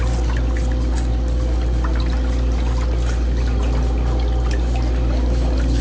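Pedicure spa chair foot bath running: water moving and trickling in the tub over a steady low motor hum.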